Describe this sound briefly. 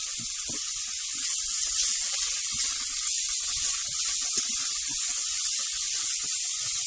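Sliced mushrooms and onions sizzling in hot oil in a pot.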